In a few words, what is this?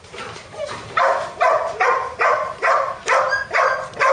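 puppy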